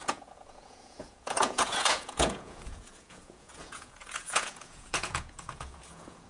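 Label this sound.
screwdriver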